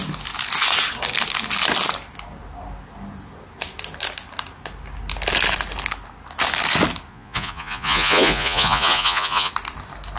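Clear plastic packaging crinkling as stationery packs are handled: a long rustle for about two seconds, then a quieter gap and several shorter bursts of crinkling.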